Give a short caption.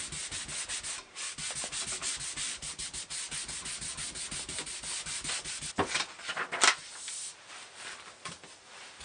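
Hand rubbing on paper laid over plywood.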